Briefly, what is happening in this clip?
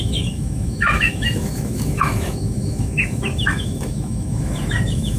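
Young chickens calling as they feed at a grain trough: quick runs of short, high chirps, repeated in several clusters.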